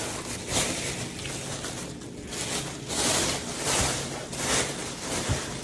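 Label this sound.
plastic bag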